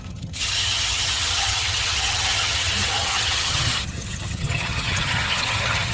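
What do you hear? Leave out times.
Masala-coated fish frying in hot oil, a steady sizzle.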